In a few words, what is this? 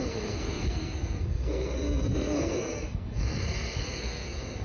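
breathing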